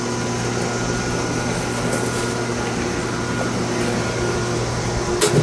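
A neodymium-magnet fan mount snaps onto a steel sheet with a single sharp clack about five seconds in, over a steady mechanical hum.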